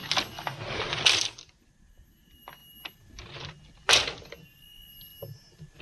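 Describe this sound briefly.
Bamboo slats being handled: scraping and rustling in bursts.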